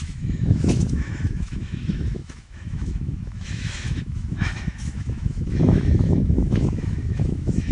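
Footsteps walking over wet, grassy hillside ground, with an irregular low rumble of noise on the microphone.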